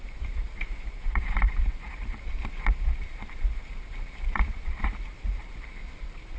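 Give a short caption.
Mountain bike jolting along a rough dirt trail, picked up by a camera fixed to the bike: irregular sharp knocks and rattles from bumps over a steady low rumble.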